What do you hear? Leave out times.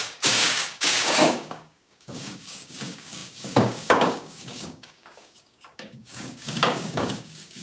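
Paintbrush strokes on a wooden cabinet door: repeated short swishing brush sounds in runs of quick back-and-forth strokes, with brief pauses between runs.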